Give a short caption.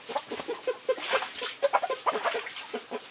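A flock of chickens clucking, with many short calls overlapping one another.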